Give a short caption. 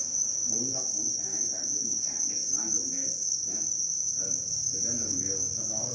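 A dense chorus of farmed black crickets chirping all at once, a continuous high-pitched trill that never breaks. Indistinct talking sounds underneath it.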